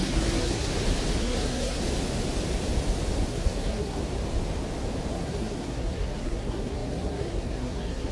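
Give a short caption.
Water rushing over a dam spillway: a steady, loud noise.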